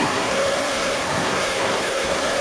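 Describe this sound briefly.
Steady rush of air over an onboard camera on an electric SIG Hummer RC plane in flight.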